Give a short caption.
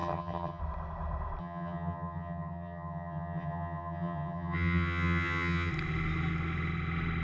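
Homemade off-road buggy's engine running steadily while the buggy drives through mud and water, heard close up from on board with mud spraying.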